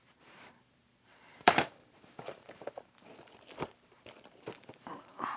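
A shrink-wrapped DVD case being handled: scattered crinkles of the plastic wrap and light clicks and taps, the sharpest about one and a half seconds in, as the case is turned over and laid on a stack of other DVD cases.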